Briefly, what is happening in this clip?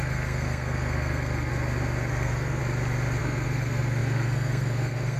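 Motorcycle engine running steadily at cruising speed on an open road, under a constant rush of wind and road noise.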